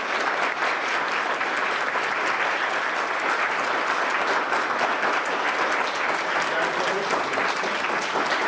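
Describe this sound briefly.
A roomful of people applauding.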